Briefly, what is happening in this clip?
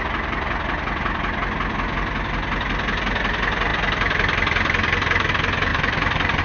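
Ursus C-360 tractor's four-cylinder diesel engine running at idle, heard close to the engine bay.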